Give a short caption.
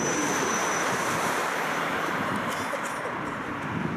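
Siemens Combino low-floor tram running at speed, heard from inside.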